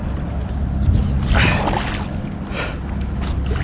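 Water splashing and sloshing beside a kayak as a hooked sheepshead is brought to the surface, in a few short splashy bursts over a low steady rumble.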